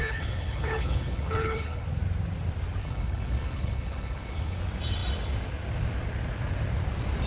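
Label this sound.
vehicle horn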